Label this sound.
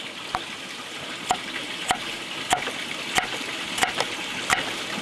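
knife chopping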